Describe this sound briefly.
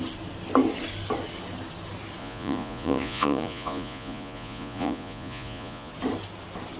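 Marinated chicken pieces frying in oil in a steel kadhai, turned with a black spatula. Irregular knocks and scrapes of the spatula against the pan sound over a steady sizzle.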